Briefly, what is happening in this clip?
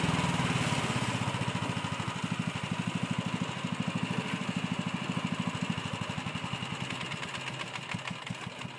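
Small petrol engine driving a belt-driven compost grinder, running steadily at speed.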